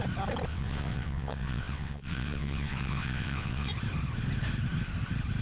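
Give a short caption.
Motorcycle running along a wet road, filmed from the bike: a steady low engine rumble mixed with wind and tyre noise.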